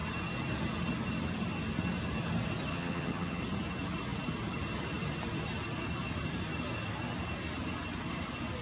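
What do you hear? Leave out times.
Steady outdoor background noise, an even rushing sound with a constant high-pitched whine held over it and no distinct events.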